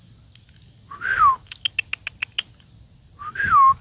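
A person whistling and clicking to call puppies: two short slurred whistles, each rising slightly and then falling, about two seconds apart, with a quick run of about seven sharp tongue clicks between them.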